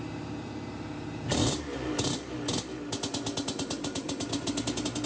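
Yamaha Tri-Z 250 two-stroke single-cylinder engine running, with a sharp throttle rev about one and a half seconds in and two shorter blips after it. It then settles into a fast, even popping idle.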